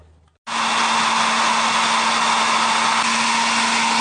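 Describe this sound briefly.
Hot-air blower running steadily, a loud rush of air with a steady hum under it.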